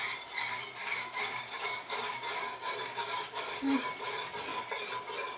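A whisk scraping rhythmically, about three strokes a second, across the bottom of a pan in simmering red wine, loosening the browned bits while deglazing.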